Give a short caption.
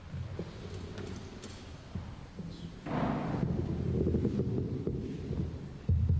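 Handling noise from a table microphone being picked up and moved on its stand.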